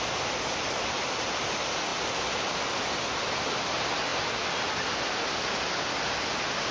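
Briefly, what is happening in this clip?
Tegenungan Waterfall pouring into its plunge pool, heard close up: a loud, steady, even rush of falling water.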